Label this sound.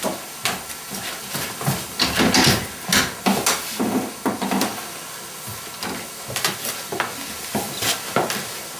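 door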